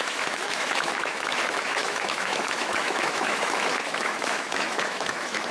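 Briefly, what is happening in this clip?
Audience applause.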